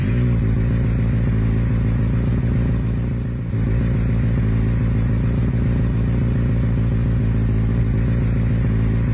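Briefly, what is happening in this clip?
2024 Kawasaki Ninja ZX-6R's 636 cc inline-four running steadily at idle through a Yoshimura AT2 slip-on exhaust.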